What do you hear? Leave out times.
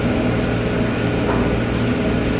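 Steady mechanical hum of several fixed tones.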